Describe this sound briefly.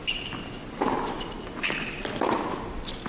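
Tennis rally on an indoor hard court.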